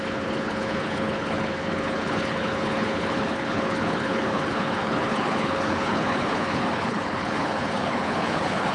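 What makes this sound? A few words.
freight train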